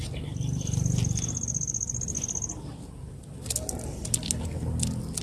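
Turtle's claws scratching and clicking against a plastered wall and loose soil as it pushes and climbs, in a cluster of short scrapes about three and a half to five seconds in, over a low steady rumble. A high steady tone sounds for about two seconds near the start.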